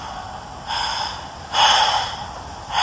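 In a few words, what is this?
breathing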